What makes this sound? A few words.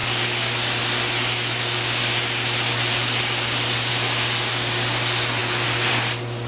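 spray gun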